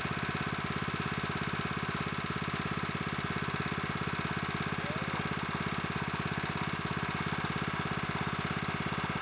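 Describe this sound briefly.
Honda GP160 single-cylinder four-stroke engine on a portable water pump, running steadily at a constant speed.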